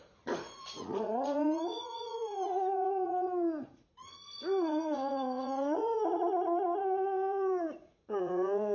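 Samoyed howling: three long drawn-out howls with short breaks between, the pitch bending up and down through each.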